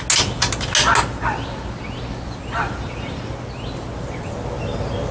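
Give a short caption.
Four shots from an Umarex Gauntlet .22 pre-charged pneumatic air rifle, each a sharp crack.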